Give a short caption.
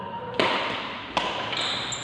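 Badminton rally.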